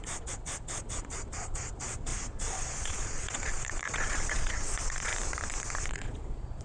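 Aerosol can of ColorPlace black spray paint: the mixing ball rattles at about five clicks a second as the can is shaken, then the can sprays in a steady hiss for about three and a half seconds and stops.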